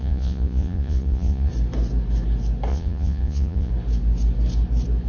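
Small chip brush scrubbing gloss Mod Podge onto a rough rock, bristles scratching on the stone in quick regular strokes, about four a second.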